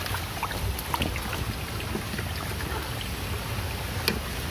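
Shallow creek water trickling and gurgling over rocks, with a low wind rumble on the microphone. A sharp click comes about four seconds in.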